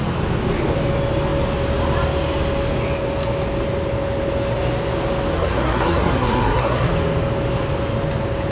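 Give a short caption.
Occasional sharp metallic clicks from an Allen wrench on a bicycle's mechanical disc brake caliper as it is unbolted from the fork, over a steady low background rumble.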